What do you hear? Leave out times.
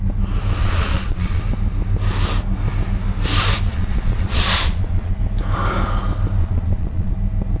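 A steady low rumbling drone.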